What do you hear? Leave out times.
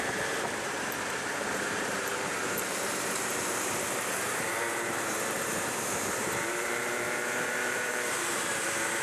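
Peugeot Jet C-Tech 50cc scooter engine running while riding in city traffic, its pitch rising and falling over and over as the throttle is opened and eased off, over a steady rushing noise.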